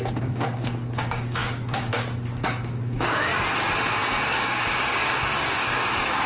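Countertop food processor switched on about two and a half seconds in and running steadily, chopping a dry panko breadcrumb, basil and mushroom mixture. Before that, a run of short knocks.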